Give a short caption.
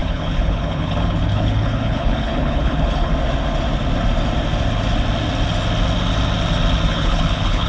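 1976 International Harvester 986 tractor's six-cylinder diesel running steadily under load, pulling a round baler.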